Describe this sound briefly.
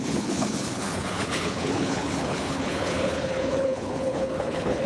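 Freight cars rolling past close by: a steady, loud rumble of steel wheels on rail, with continuous clicking as the wheels pass over the rail joints.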